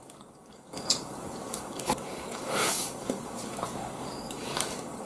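Wooden chopsticks clicking and tapping against a plate as they break apart a piece of grilled eel: a handful of small separate clicks, with a brief hiss about three seconds in.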